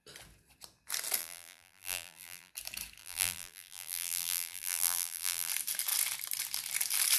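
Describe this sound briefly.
Thin plastic packaging of a L.O.L. Surprise toy ball crinkling and tearing as it is unwrapped by hand.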